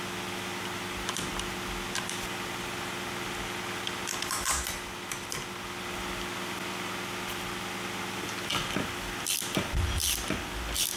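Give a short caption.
Scattered light clicks and clinks of a socket wrench and metal parts as bolts are fitted on an outboard motor's lower-unit gearcase, over a steady low hum.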